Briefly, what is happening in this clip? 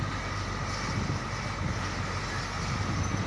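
Diesel engine of a Hino tractor unit running as it reverses a container semi-trailer, with a reversing beeper sounding.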